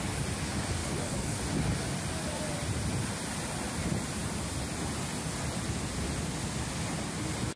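Tall waterfall plunging down a rock face, a steady rush of falling water that cuts off suddenly near the end.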